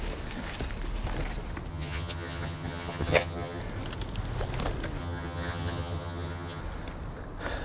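Dry twigs, branches and dead leaves crackling and rustling under someone moving through shoreline brush, with clothing rubbing close to the mic. One sharper snap comes about three seconds in.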